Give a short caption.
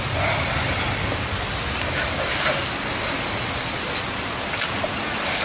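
Outdoor insect trilling on one steady high pitch in a beaded, pulsing line over a low ambient rumble.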